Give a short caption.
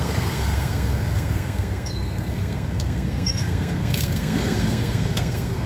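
Steady low rumble of road traffic passing close by, with a few light clicks of a metal spoon and fork against a plate.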